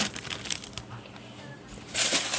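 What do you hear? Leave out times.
Thin plastic bread bag crinkling in irregular bursts as dinner rolls are handled and pulled out of it.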